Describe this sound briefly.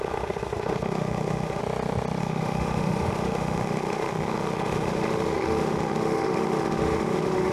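Honda Monkey's small 49cc four-stroke single-cylinder engine running on the move.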